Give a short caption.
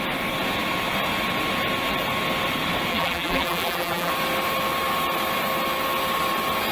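Steady turbine whine over a constant rushing roar from a Panavia Tornado's machinery running on the ground during pre-flight. The sound shifts abruptly a few times.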